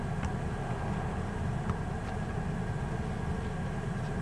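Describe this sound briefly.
Steady low rumble with a constant hum, like an idling engine, and a few faint short knocks scattered through it.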